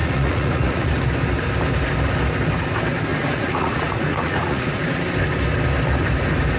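A steady low background rumble, with a light rustle and a small tap of book pages being handled and turned about three and a half to four and a half seconds in.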